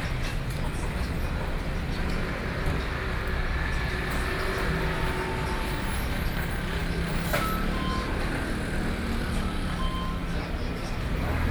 Miaoli Station, Taiwan - Bus Terminal
Standing next to a convenience store, Binaural recordings, Zoom H4n+ Soundman OKM II
Miaoli City, Miaoli County, Taiwan, October 2013